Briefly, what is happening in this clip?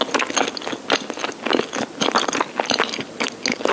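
A person chewing a soft melon-cream rice cake (tteok) close to the microphone: a continuous run of short, irregular mouth clicks and smacks.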